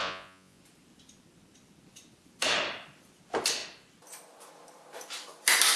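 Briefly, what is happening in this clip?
Small metal parts of an EDgun Leshiy 2 air rifle's lever knocking and clicking as steel axles are fitted into them by hand.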